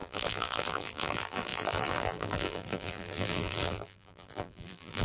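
Paper envelope being torn open by hand and the letter slid out: crisp tearing and rustling of paper that dies down about four seconds in.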